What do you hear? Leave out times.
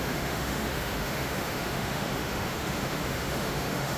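Steady din of running jute mill machinery, an even noise with no clear rhythm.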